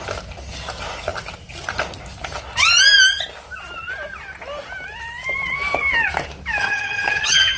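Newborn XL American Bully puppy crying in high squeals: a short sharp squeal about two and a half seconds in, then longer rising-and-falling cries. Faint rustling comes before the first squeal.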